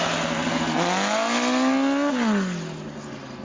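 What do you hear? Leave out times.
Formula-style open-wheel race car's engine driven hard on an autocross course.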